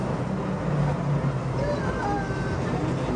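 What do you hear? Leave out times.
Diesel engine of a 2014 Seagrave Marauder fire engine running steadily under way, heard from inside the cab along with road and tyre noise.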